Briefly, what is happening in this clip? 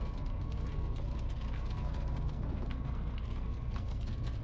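Fishing boat engine running with a steady low hum. Over it come many quick clicks and slaps from fish being handled and dropped into plastic baskets on the deck.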